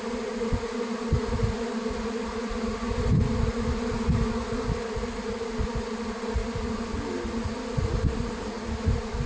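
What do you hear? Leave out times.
A honey bee swarm buzzing as one dense, steady hum, with occasional low thumps underneath.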